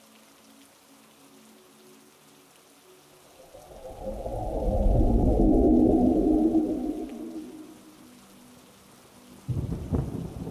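A long rolling thunder rumble swells in about four seconds in, peaks in the middle and dies away by about eight seconds. Before it come faint low, steady droning tones.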